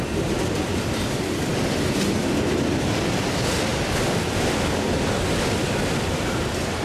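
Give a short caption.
Freight train cars rolling past: a steady rumble of steel wheels on rail, with occasional faint clicks, and wind on the microphone.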